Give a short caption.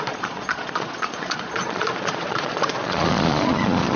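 A quick, irregular run of hard clacking steps on stone paving.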